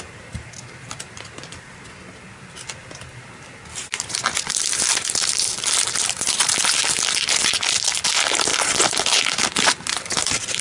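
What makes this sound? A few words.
card pack wrapper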